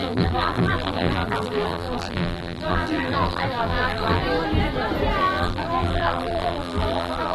Ln., Sec., Hai’an Rd., Tainan City - Market Shop Street
Walking in the market, Market Shop Street
West Central District, Tainan City, Taiwan, 18 February 2017, ~10:00